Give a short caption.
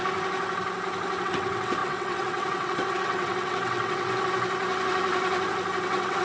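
Metal lathe running with a steel workpiece spinning between chuck and tailstock center: a steady whine of motor and gears, made up of several tones.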